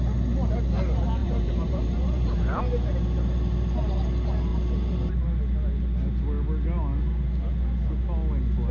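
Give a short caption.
Towable rental generator running with a steady low engine drone and a few steady tones above it, heard up close. Faint voices and movement sounds lie under it.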